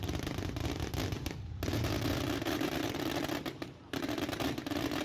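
Fireworks finale: a dense, rapid barrage of crackling and popping, with brief lulls about one and a half seconds in and about four seconds in.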